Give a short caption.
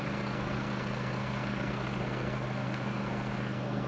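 A fire-service vehicle's engine idling steadily with a constant low hum.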